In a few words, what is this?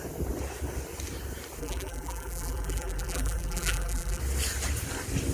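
wind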